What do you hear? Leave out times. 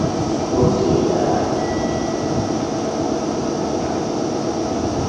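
Electric train at a station platform.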